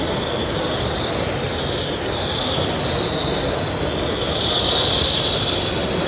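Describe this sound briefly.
Model train running on an exhibition layout.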